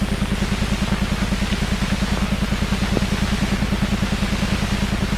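Steady low hum with a fast, even flutter of about a dozen pulses a second over faint hiss: the background noise of an old film's soundtrack as it plays between lines of narration, with one faint click about three seconds in.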